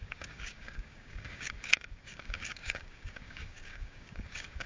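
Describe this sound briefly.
Mountain bike rolling fast over a gravel track: tyres crunching on loose stones and the bike rattling, with frequent sharp clicks and knocks as it hits bumps.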